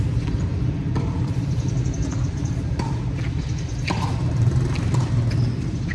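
A steady low rumble, with a sharp knock of a tennis ball being struck about four seconds in and a few fainter knocks spaced a second or two apart.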